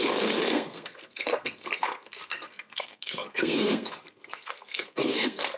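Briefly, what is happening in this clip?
Close-up eating sounds of a person eating noodles.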